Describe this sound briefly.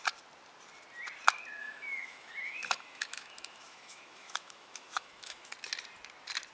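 A small screwdriver works the screw on the plastic battery cover of a Motorized Shane toy engine, making scattered sharp clicks and short scrapes.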